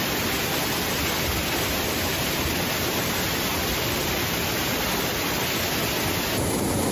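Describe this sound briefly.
Rushing water of a mountain stream and its small waterfalls, a steady hiss.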